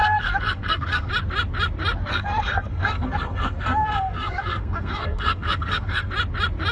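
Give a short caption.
Gull giving its long call.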